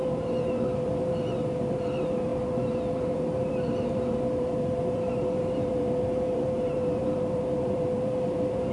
As a street cleaning machine passes down a nearby street, the seagulls overhead start calling.
Zoom H4n internal mics.
Rye, UK, 1 August 2016